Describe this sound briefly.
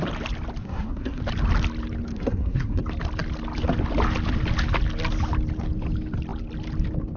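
Sea water lapping and splashing against the hull of a fishing kayak, in short irregular slaps over a low rumble, with a faint steady hum underneath.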